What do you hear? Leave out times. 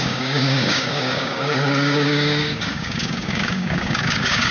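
Rally cars driven flat out on a stage, their engines revving hard, the pitch climbing through each gear and dropping at each upshift, with a few sharp cracks among them.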